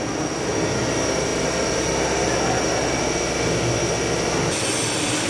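Spindle of a CNC vertical machining centre running at a commanded 4000 rpm (M3 S4000): a steady high whine over a low hum, both cutting off about four and a half seconds in.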